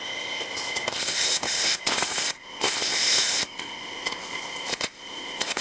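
MIG welder arc crackling as a bead is laid on steel, in several runs broken by short pauses.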